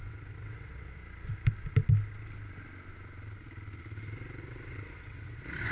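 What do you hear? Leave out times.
Snowmobile riding along a snowy trail: a steady engine drone, broken by irregular sharp knocks and clatters as the sled jolts over bumps.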